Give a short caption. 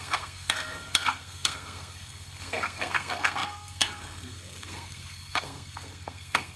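A metal spatula scraping and clanking against a steel wok as noodles and squid are stir-fried.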